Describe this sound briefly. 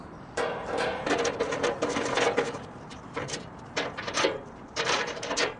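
Metalwork on a stainless steel parts-cleaning tank.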